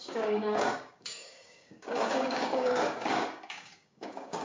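Rubbing and scraping on a plastic cutlery drawer tray as it is cleaned out, in two spells, with a short squeak of rubbing on plastic near the start.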